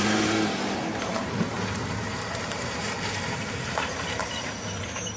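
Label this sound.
truck engine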